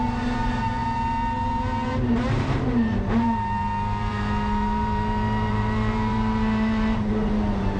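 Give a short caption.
Toyota 4A-GE twin-cam four-cylinder of a KE70 Corolla race car at full throttle, heard from inside the cockpit: the engine note climbs steadily through long pulls at high revs.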